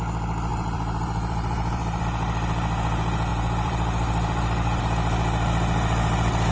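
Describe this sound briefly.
Ursus C-360 tractor's four-cylinder diesel engine running steadily under load while pulling a plough. It jumps abruptly in level.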